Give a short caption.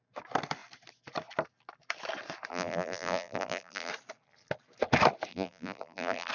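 Foil-wrapped trading card packs and their cardboard box being handled: the box is opened and the packs pulled out and stacked, a string of irregular crinkling and rustling bursts.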